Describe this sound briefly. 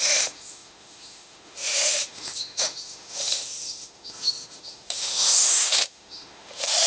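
Footsteps crunching irregularly on dry leaf litter and loose soil.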